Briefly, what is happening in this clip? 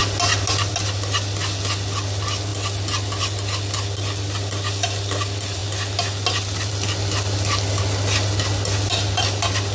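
Minced lemongrass and sliced red chillies sizzling in hot oil in a non-stick frying pan, stir-fried with chopsticks that click and scrape against the pan in a few short clusters. A steady low hum sits beneath the sizzle.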